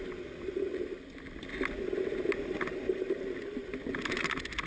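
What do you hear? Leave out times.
Mountain bike riding fast over a rough, bumpy dirt trail: tyres rolling over dirt and dry leaves while the bike rattles and knocks over the bumps.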